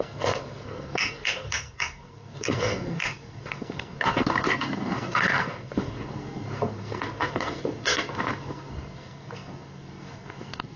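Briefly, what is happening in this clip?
Hard plastic toy fruit pieces clicking and knocking on a plastic cutting board and plate, with rasping rips of velcro as fruit halves are pulled or cut apart with a plastic knife.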